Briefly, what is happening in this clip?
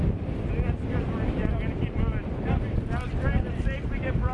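Strong wind buffeting the microphone, a steady low rumble.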